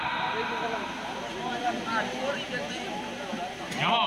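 Crowd chatter: many people talking at once in an indistinct, steady babble, with no single voice standing out.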